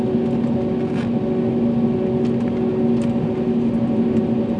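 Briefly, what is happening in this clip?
Steady cabin drone of an Airbus A320 taxiing after landing, with its engines at low power. It is a constant hum of several steady tones over a rushing noise, with a few faint clicks.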